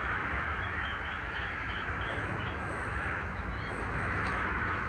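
Outdoor ambience: a steady rushing background noise with faint bird chirps here and there.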